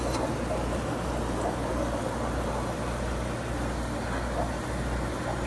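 Steady low electrical hum with a faint hiss: the air supply running the sponge filters of a row of shrimp aquariums.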